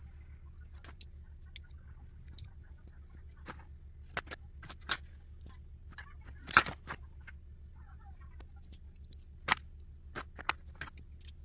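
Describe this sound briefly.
Small metal screws and RC car chassis parts clicking and clinking as they are handled and fitted by hand.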